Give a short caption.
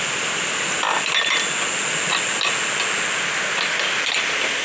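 Irregular metal clicks and knocks from hand work on a power line's wire and steel pole, over a steady high insect drone.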